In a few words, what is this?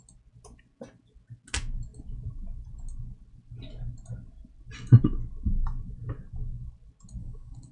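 clicks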